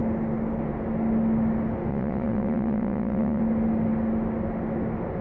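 Steady machine drone inside a rock tunnel: one held humming tone over an even rushing noise, without a break.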